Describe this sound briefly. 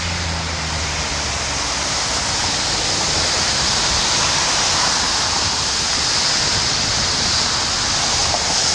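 Steady rushing of floodwater swirling down a whirlpool into a culvert drain.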